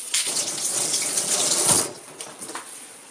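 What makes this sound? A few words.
water tap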